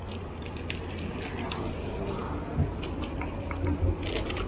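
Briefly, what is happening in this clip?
A road bicycle rolling along city asphalt: a steady low rumble of tyres and moving air, with scattered sharp clicks and ticks and a few small bumps from the bike over the pavement.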